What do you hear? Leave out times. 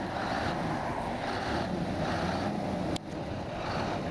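Scania R620's 16-litre V8 diesel engine running close by.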